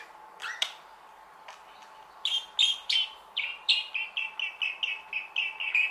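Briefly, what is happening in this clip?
Budgerigars calling.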